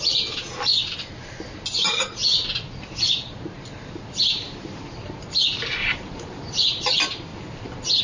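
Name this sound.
songbird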